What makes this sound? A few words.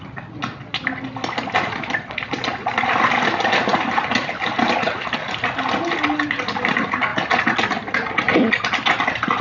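catfish splashing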